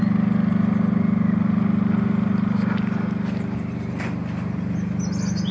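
An engine running at a steady idle, a low even hum with a fast pulse. Birds chirp briefly near the end.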